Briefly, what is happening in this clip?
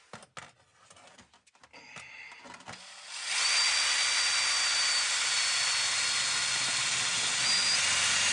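DeWalt cordless drill boring a drain hole into the pan of a Ford AOD automatic transmission, which has no drain plug. A few light knocks come as the bit is set against the pan.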